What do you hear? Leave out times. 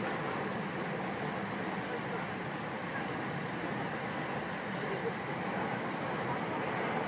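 Running noise inside a 521 series electric train: a steady rumble and rush from the moving car.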